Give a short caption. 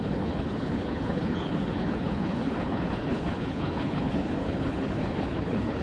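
Freight train passing, its cars rolling on the track in a steady low noise with no breaks.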